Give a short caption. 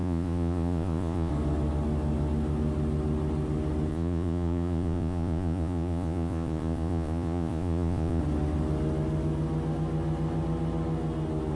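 Airboat's engine and large air propeller running loud and steady as the boat travels.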